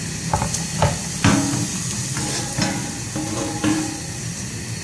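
Crêpe batter sizzling in a hot buttered pan as it is poured in and swirled around. A few light knocks and clinks of the pan and bowl come in the first four seconds.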